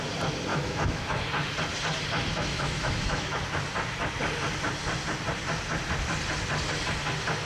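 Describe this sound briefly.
LB&SCR E4 class 0-6-2 tank steam locomotive working under steam, its exhaust beating in a regular chuff as it approaches.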